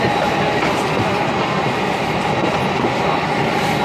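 Steady rumble of cabin noise inside an Airbus A321neo, with a few light clicks and rattles near the start and about a second in.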